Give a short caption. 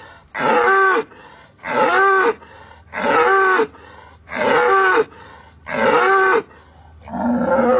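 Hereford bull bellowing again and again: about fifteen loud calls that rise and fall in pitch, the first few longer and further apart.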